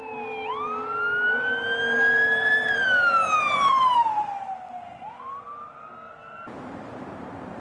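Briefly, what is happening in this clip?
Emergency vehicle sirens on fire engines and a police car, in several short clips cut one after another. The siren tones sweep up and down, from slow rising-and-falling wails to fast repeating yelps.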